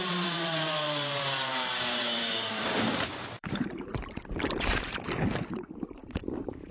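Dirt bike engine with its revs falling steadily for about three seconds. Then, after a cut, irregular underwater water noises, ending with a short pitched, cry-like sound near the end.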